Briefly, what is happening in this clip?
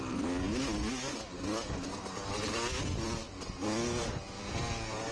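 1992 Kawasaki KX250 two-stroke dirt bike engine being ridden hard. It revs up and falls back over and over as it climbs through the gears, shifts and comes off the throttle, with wind noise rushing over the microphone.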